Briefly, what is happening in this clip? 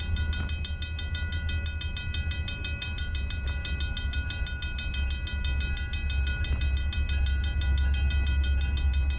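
Level-crossing warning bell ringing rapidly and steadily.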